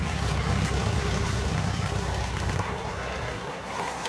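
An old Volkswagen Passat's engine running with a steady low rumble, which drops in level about three-quarters of the way through.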